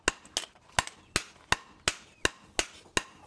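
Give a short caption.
Hammers striking red-hot disc-plough steel on a steel-post anvil.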